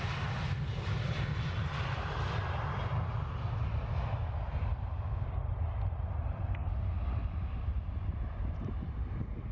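A Boeing 737's twin jet engines (CFM56 turbofans) at takeoff thrust as the airliner rolls past on its takeoff run. The deep rumble stays steady while the higher-pitched roar is strongest early and dulls from about four seconds in as the aircraft moves away down the runway.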